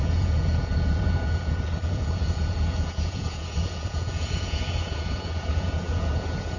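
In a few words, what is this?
freight train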